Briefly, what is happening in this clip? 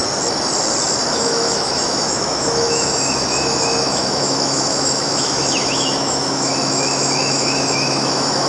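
Steady, high-pitched insect chorus with a fine pulsing trill, with a few short faint chirps now and then.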